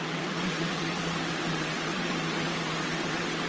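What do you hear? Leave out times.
Electric fan running steadily: a constant low hum over an even rush of air.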